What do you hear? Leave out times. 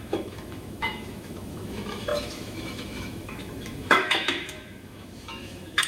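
Metal fittings clicking and clinking as a quick-connect refrigerant hose coupler is fitted onto the tank adapter of a refrigerant cylinder: a handful of short, sharp clicks at uneven intervals.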